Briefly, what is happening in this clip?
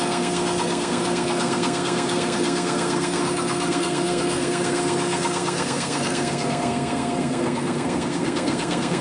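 XY-BT-288 two-line N-fold hand towel paper machine running: a steady mechanical hum with a fast, even clatter from its rollers and folding section.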